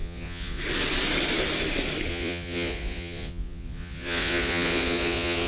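A brush drawn through a long, thick beard close to a binaural microphone: two long brushing strokes, the first starting about half a second in and the second about three and a half seconds in.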